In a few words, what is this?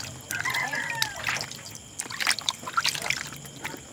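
water splashing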